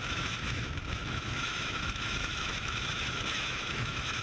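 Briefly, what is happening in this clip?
Freefall airflow rushing over a skydiver's camera microphone: a loud, steady wind rush with a constant high tone in it, unbroken throughout.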